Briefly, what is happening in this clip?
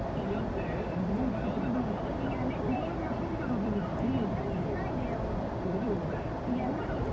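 Steady road and engine noise inside a moving car, with indistinct talking over it.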